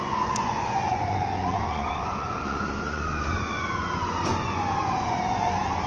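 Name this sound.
fire siren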